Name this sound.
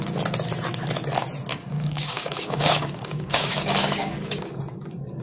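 snack bag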